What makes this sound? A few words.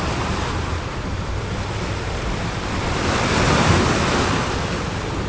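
ocean waves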